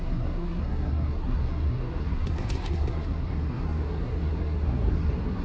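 Steady rush of river water with wind rumbling on the microphone, and a few light metallic clicks about two and a half seconds in as fishing pliers work the hooks of a small wooden minnow lure.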